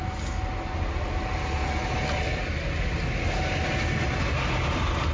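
Steady low vehicle rumble heard from inside a car's cabin, with a faint steady hum over it.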